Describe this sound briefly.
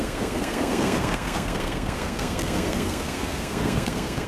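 Wind buffeting the microphone of a cyclist's on-board camera while riding in a bike race, a steady rumbling rush that gradually gets louder.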